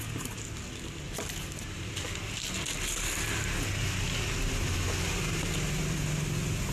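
Baking tray of cookies being handled over a low steady rumble, with one sharp click about one and a half seconds in and a few lighter clicks around three seconds.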